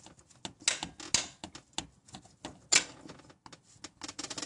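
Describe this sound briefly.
Irregular metallic clinks and clicks of a flare-nut wrench and hand tools on the power steering high-pressure line's flare nut at the steering rack as the freshly loosened nut is worked off.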